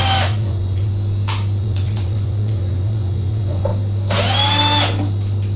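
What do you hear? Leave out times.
Cordless electric screwdriver whirring in short runs, about nine in all, each spinning up and winding down in pitch, as it backs the screws out of the underside battery cover of an electric scooter's deck.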